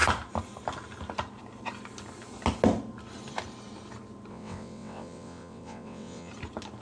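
Plastic clicks and knocks of a Foscam C1 network camera being handled and turned on its stand: a sharp click at the start and just after, a louder pair of clicks about two and a half seconds in, and lighter scattered ticks.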